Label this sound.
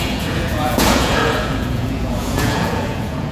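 mat impact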